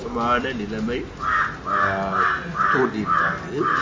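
A bird calling in a quick, even series of about seven calls, two to three a second, starting about one and a half seconds in, over a man speaking into microphones.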